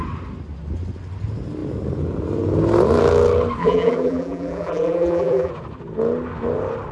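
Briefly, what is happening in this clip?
Stock S197 Ford Mustang GT's 4.6-litre three-valve V8 revving up and down repeatedly as the car drifts, its tyres squealing and skidding.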